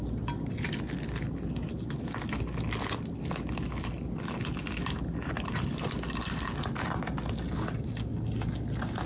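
Rapid small crackles and sticky clicks as hands roll wet rice paper tightly around fillings that include crisp fried egg rolls.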